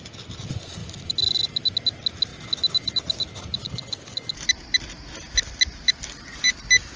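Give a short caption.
Metal detecting pinpointer beeping in rapid pulses as it is probed in a dug hole, with pauses between bursts.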